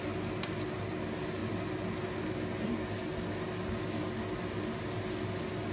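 Diced French beans and carrot sizzling steadily in a non-stick frying pan while a spatula stirs them, with a faint click about half a second in and a steady hum underneath.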